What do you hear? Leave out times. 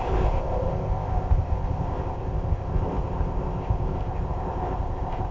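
Car driving, heard from inside: a steady low rumble of road and wind noise.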